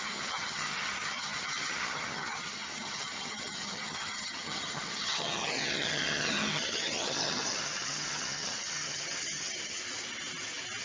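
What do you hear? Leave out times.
Oxyhydrogen brazing torch, its gas bubbled through acetone, hissing steadily while brazing a copper boiler coil.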